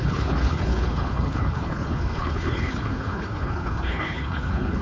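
Lorry engine idling: a steady low rumble. A brief faint high-pitched tone comes about four seconds in.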